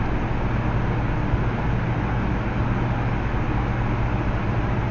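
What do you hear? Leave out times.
A steady low hum with an even background hiss, unchanging, with no other events.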